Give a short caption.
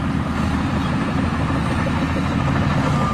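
Heavy diesel construction machine running steadily under load.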